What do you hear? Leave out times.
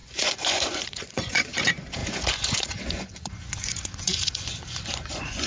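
Plastic film crinkling and tearing as it is cut and peeled off a block of beef-tallow hotpot soup base, with a few sharp clicks of the knife and cleaver against the wooden chopping board.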